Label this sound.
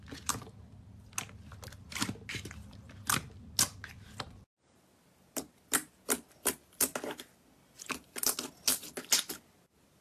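slime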